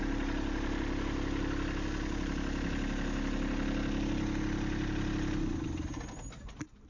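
Kubota B2650 tractor's three-cylinder diesel engine idling steadily, then shut off about five and a half seconds in, winding down to a stop with a click near the end.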